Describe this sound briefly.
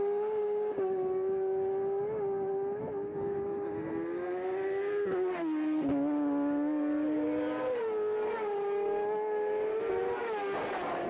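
Racing motorcycle engines at high revs, several bikes passing one after another. The engine pitch climbs and drops in steps with gear changes, and each bike comes up loud as it sweeps past.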